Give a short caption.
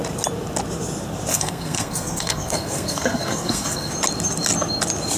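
Small scattered clicks and crackles from a radio-controlled truck rolling slowly over twigs and leaf litter.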